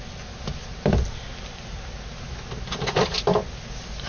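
Knocks from a plastic tub of wood filler being handled and set down on a table: one sharp knock about a second in, then two more in quick succession near the end.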